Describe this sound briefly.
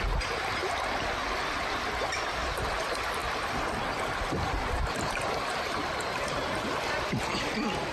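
River water rippling and lapping against a moving kayak: a steady watery hiss with a few soft low thumps scattered through it.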